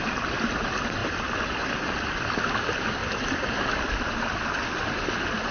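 Rainwater runoff running steadily in a small stream after the first heavy rain following a dry summer.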